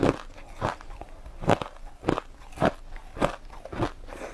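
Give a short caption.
Close-up crunching and chewing of mouthfuls of colored crushed ice.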